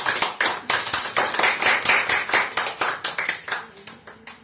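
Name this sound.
clapping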